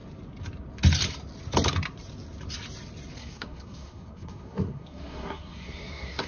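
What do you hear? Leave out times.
Small metal clicks of a precision screwdriver backing out an iPhone 11 Pro Max's bottom screws.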